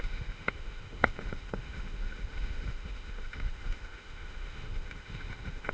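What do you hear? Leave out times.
Mountain bike rolling down a rough gravel and dirt track: a steady low rumble of tyres and wind.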